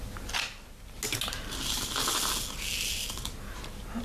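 Small hard plastic clicks from handling diamond painting resin drills and tools: one sharp click, a quick run of clicks, then about a second and a half of light scraping rattle.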